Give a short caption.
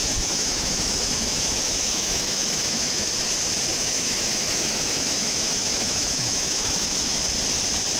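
Steady, loud rush of water from a waterfall, an even hiss with no breaks.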